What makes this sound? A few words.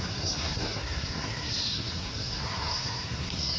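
animal calls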